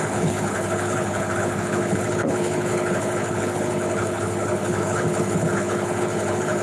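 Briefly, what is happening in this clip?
A boat engine running steadily, a constant hum, with a few sharp knocks.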